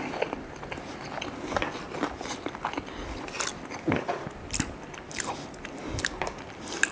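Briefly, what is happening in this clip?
Close-miked mouth sounds of someone biting and chewing a crepe.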